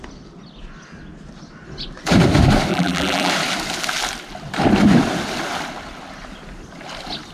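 Two people plunging off a footbridge into a river: a loud splash a little under two and a half seconds in and a second one about two and a half seconds later, each followed by spray hissing back onto the water.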